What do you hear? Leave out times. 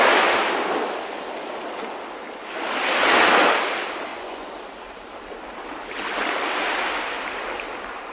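Ocean surf.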